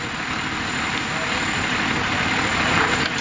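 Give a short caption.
Fire engine's diesel engine running as it pulls up.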